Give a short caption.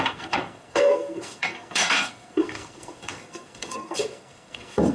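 Kitchen utensils and dishware clinking and knocking: a long series of separate metallic clinks, several with a short ring.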